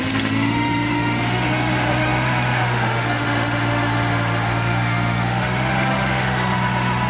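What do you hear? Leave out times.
Compact tractor's diesel engine running steadily under load as it drives a rear-mounted rotavator through the soil.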